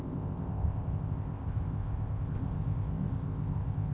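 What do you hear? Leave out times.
Street traffic.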